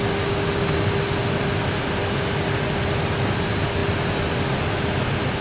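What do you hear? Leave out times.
Steady flight-deck noise of an Airbus A319 in descent: the even rush of air and air-conditioning around the cockpit.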